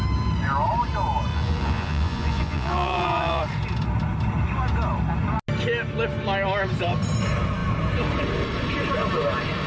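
Loud, steady low rumble of a simulated rocket launch played inside the Mission: Space ride capsule, with voices over it.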